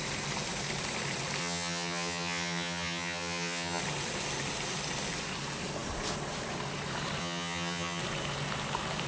Boil water
The water boil in the pot.